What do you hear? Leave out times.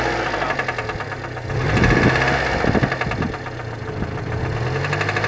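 Subaru Sambar kei truck's rear-mounted engine idling and given gas several times, its revs rising and falling.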